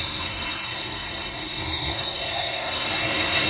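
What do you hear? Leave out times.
Align T-Rex 450 SE electric radio-controlled helicopter in flight: a high steady whine from its motor and rotor drive over the hum of the spinning blades. It swells and fades as the model flies nearer and further away, the pitch bending as it passes.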